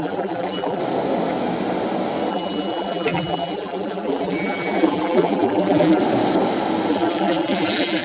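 CNC lathe machining a metal part: a steady whirring, grinding noise with a constant low hum. There is a sharp click a little over three seconds in and a brief high squeal near the end.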